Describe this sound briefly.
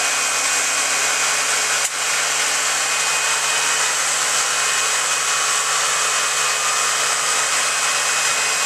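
Homemade jet engines running with a loud, steady rushing noise.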